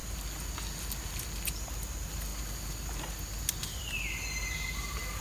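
Forest ambience: a steady low rumble with a faint high steady tone above it and scattered small clicks, and one call about four seconds in that slides down in pitch and then holds for about a second.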